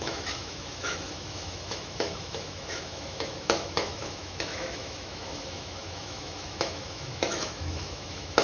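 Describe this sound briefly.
Steel spoon stirring and scraping a thick masala paste frying in a non-stick kadai, with irregular scrapes and taps against the pan over a steady low sizzle.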